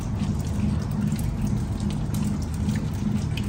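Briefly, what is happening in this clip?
Scattered drips of water falling at irregular intervals, over a low steady hum.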